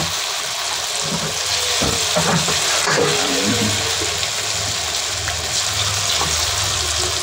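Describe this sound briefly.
Cauliflower pakoras in gram-flour batter frying in hot oil in a kadai.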